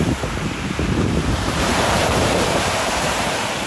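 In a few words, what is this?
lake waves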